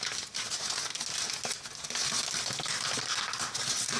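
Paper bag of wheat flour being handled and its folded top opened, crinkling in many quick, irregular crackles.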